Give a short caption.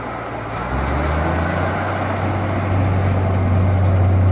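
Heavy diesel engine of construction machinery running.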